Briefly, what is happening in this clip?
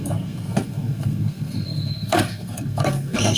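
Small tester screwdriver working screws out of a Toshiba Satellite L840 laptop's plastic chassis: irregular light clicks and ticks, a few sharper ones, over a low steady hum.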